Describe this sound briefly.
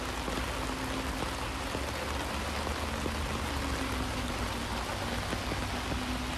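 Steady rain falling, with scattered drops ticking on an umbrella overhead and a low rumble underneath.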